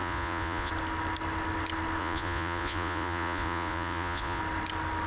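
Computer mouse clicking: a scattered series of faint, irregular clicks over a steady low hum.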